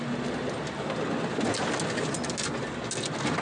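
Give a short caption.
Vehicle cab noise while rolling slowly downhill on a rough dirt track.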